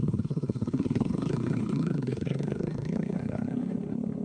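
Small motorcycle's engine pulling away under throttle, a fast, even chugging that rises in pitch about a second in, then holds steady and fades as the bike rides off.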